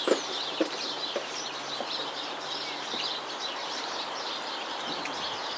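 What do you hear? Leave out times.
Small birds chirping busily and without pause.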